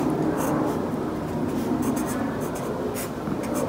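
Crayola felt-tip marker writing on lined spiral-notebook paper: a run of short, faint strokes.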